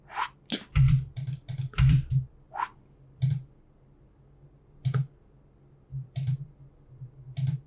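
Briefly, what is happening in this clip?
Computer mouse buttons and keyboard keys clicking, about a dozen separate clicks spaced irregularly, some with a soft thud on the desk.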